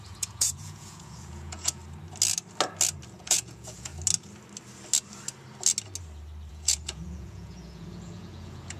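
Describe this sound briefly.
Sharp metallic clinks and clacks, scattered and irregular, from tools and metal parts being handled during the strut job, over a low rumble.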